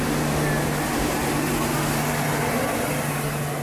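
Running noise of a moving passenger train heard from inside the coach: a steady rush with a constant low hum underneath.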